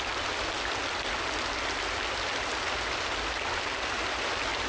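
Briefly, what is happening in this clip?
Steady rain falling, with many small drop strikes ticking through it.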